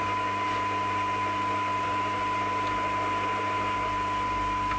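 Steady test tone from the signal generator coming through the Nato 40FM CB radio's receiver, over hiss and a low mains hum. It is a weak signal of about half a microvolt, received while the receiver's transformer 5 is being tuned for alignment.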